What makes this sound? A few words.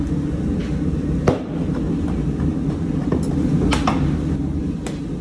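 knife chopping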